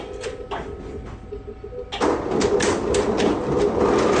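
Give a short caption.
Multi-head computerised embroidery machine running, its needle heads stitching at speed.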